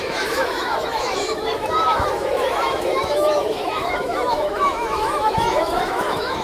Court-St.-Étienne, Belgique - Collège Saint-Etienne schoolyard
Recording of the Collège Saint-Etienne schoolyard on a sunny morning. Initially there's near nothing, just some brief and tenuous rumors. Then, the ringtone is vibrating, the first child arrives in the courtyard. A diffuse sound is gradually increasing, a long time until the last voice.